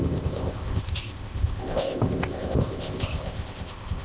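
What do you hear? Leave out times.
Fingers rubbing dyed baking soda powder and glitter through a fine metal mesh sieve: a soft gritty scratching, with a few sharp light clicks.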